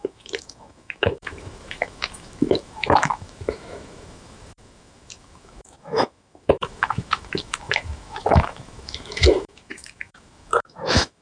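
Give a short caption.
Close-miked eating sounds of soft, creamy pudding taken by spoon.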